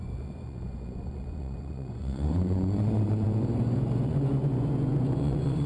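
A multicopter's electric motors and propellers spinning up, heard at close range from the onboard camera. About two seconds in they throttle up sharply into a loud, steady whine whose pitch rises slowly as the craft lifts off, kicking up dust.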